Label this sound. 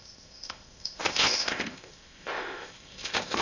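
paper bag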